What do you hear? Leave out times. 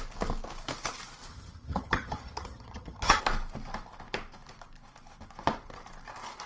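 Upper Deck hockey card packs and their box being torn open by hand, with wrappers crinkling. There are several separate rips.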